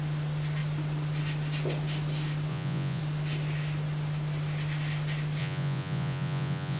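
A steady low hum runs throughout, with a few faint, soft swishes of a paintbrush working wet colour on watercolour paper.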